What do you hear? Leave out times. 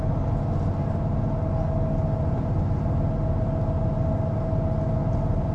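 Mercedes-Benz O405NÜ city bus running at a steady pace, heard from inside the passenger cabin: an even diesel drone with a steady whine above it and a few faint clicks and rattles.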